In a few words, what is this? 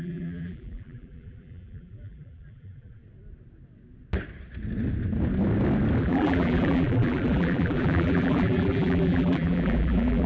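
motorcycle engine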